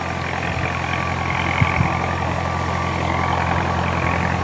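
Boeing 747-8 freighter's four GEnx turbofan engines running on the ground, a steady jet whine with a thin tone that wavers slightly in pitch over an even rushing noise and a low hum.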